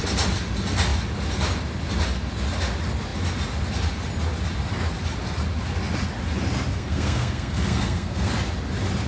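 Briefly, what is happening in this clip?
Loaded aggregate hopper cars of a freight train rolling past close by: a steady low rumble of steel wheels on rail.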